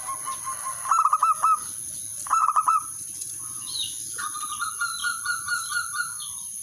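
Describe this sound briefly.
Male zebra dove (perkutut) cooing in repeated phrases of rapid, staccato coos.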